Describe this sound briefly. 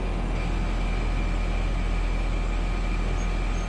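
2021 Rheem Classic 14 three-ton central air conditioner's outdoor unit running steadily, its compressor humming under the rush of the condenser fan.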